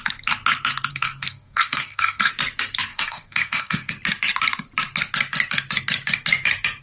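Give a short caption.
Steel spoon beating eggs in a stainless steel bowl.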